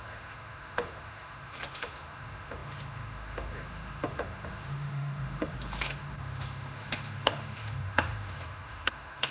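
Raw pork chunks and sliced red onion being tipped from a bowl into a pot of water with a wooden spoon: irregular soft splashes, plops and light knocks of the spoon against the bowl.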